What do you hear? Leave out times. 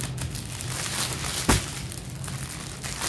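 Clear plastic clothing packets crinkling and rustling as they are handled, with several sharp crackles.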